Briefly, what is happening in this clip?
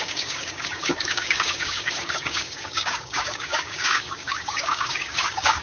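A handheld shower head sprays water over a dog's wet coat and onto the shower floor, rinsing the dog.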